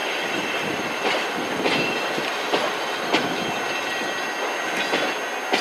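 Wheels of a freight train of cement tank wagons clacking over rail joints as the last wagons roll away: scattered sharp clacks every half second to a second. Wind noise on the microphone runs under them.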